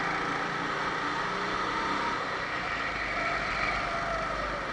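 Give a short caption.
Go-kart engines running on the track, their pitch rising and falling as the karts speed up and slow down.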